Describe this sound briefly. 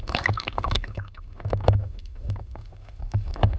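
A splash as the camera goes under the sea surface.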